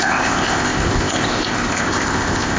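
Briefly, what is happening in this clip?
Cardboard box of baked cornstarch chunks being handled.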